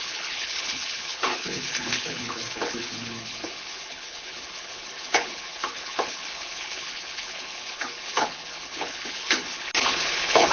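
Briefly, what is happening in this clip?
Chopped onion and green chilli paste sizzling loudly as it hits hot mustard oil in a metal kadai.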